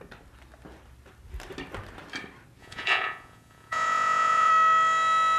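Wood-Mizer LT35 portable sawmill running. A loud, steady, high-pitched whine starts abruptly about three and a half seconds in, after a few quieter knocks and scrapes.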